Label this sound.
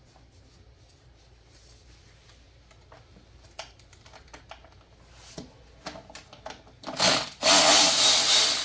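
cordless ratchet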